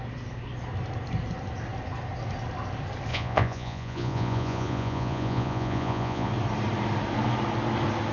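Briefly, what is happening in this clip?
Cricut Maker 3 cutting machine's motors running as it loads the vinyl mat, drawing it through the rollers and back with a steady hum.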